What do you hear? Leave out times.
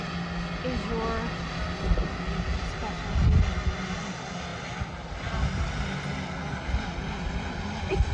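Wind buffeting a phone's microphone: a gusty low rumble that rises and falls, with faint distant voices underneath.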